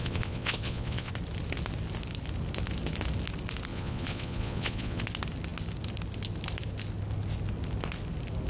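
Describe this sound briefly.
Prescribed prairie fire crackling through dry goldenrod and other tall prairie stalks: a dense, irregular run of sharp pops and snaps, over a low steady hum.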